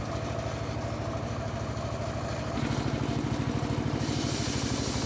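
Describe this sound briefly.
Engine-driven homemade circular saw bench running steadily while its blade rips long lengths of timber.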